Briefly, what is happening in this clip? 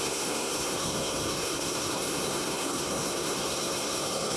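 Steady rushing noise of a kiln being fired, its burners running hard, with a hiss on top.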